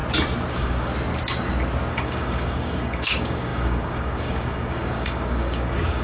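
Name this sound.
chopsticks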